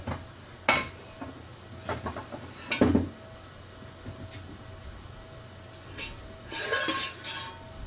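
Metal knocks and clinks as a heavy battery module and its steel mounting bracket are shifted and set back into place, with the loudest knock about three seconds in and a rattling scrape near the end. A faint steady hum runs underneath.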